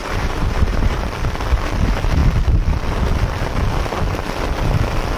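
Steady heavy rain falling, with wind rumbling on the microphone.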